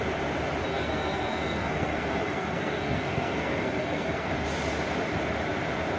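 Interior of a Mercedes-Benz O500U city bus under way: steady diesel engine drone mixed with road and body noise. A short hiss comes about four and a half seconds in.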